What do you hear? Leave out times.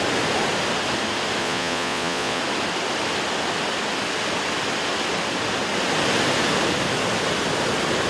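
The Reichenbach Falls' mountain torrent rushing over rock cascades into a pool: a loud, steady wash of falling water.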